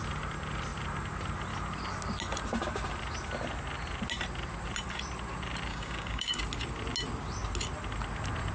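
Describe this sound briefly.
Metal spoon clinking against a glazed clay bowl and a plate while soup is served onto rice.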